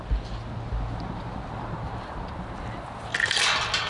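Wind rumbling on the microphone, then near the end a short burst of metallic clinking and rattling as a metal tube gate is handled.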